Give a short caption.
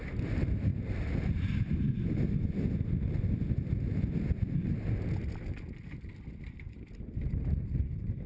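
Mountain bike descending fast on a loose, rocky dirt trail: wind buffets the helmet-mounted camera's microphone over the crunch of tyres on gravel and the rattle of the bike.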